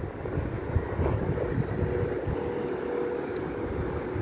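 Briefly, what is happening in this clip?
Steady rumble of distant highway traffic from a jammed multi-lane road.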